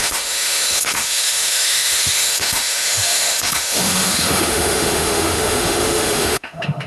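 Pneumatic brad nailer firing brads into a pine frame: about four sharp shots roughly a second apart, each a quick double snap, over a steady hiss. The sound cuts off abruptly near the end.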